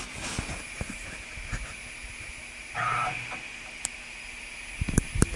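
CNC mill's servo-driven ballscrew axis making one short, half-second stepping move about two and a half seconds in, over the machine's steady high-pitched hum, with scattered clicks and a few sharp knocks near the end. The sound cuts off abruptly just before the end.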